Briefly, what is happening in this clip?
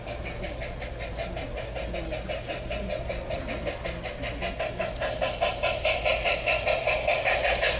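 G-scale model steam locomotive and its train running past close by, with a regular rhythmic beat.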